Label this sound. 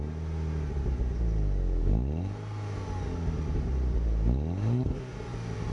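car engine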